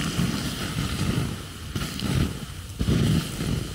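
Water poured from an insulated bottle onto the hot ashes and embers of a campfire to douse it, with uneven swells of splashing as the stream moves over the fire pit.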